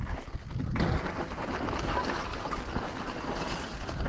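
Mountain bike tyres rolling over loose gravel and rock on a steep descent, a rough hiss that starts sharply about a second in, with wind rumbling on the helmet camera's microphone.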